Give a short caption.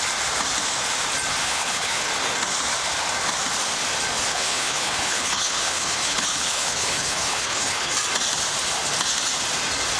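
Autorack cars of a long freight train rolling past close by at speed: a steady, loud noise of steel wheels running on the rails.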